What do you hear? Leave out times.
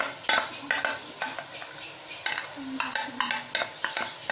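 A metal spoon scraping and knocking yogurt-and-spice mixture out of a bowl into a pan of frying masala.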